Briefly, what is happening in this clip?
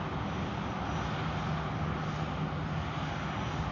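Boeing 737-800 airliner's CFM56-7B turbofan engines running steadily on the runway before takeoff, a loud, even jet noise with a faint low hum.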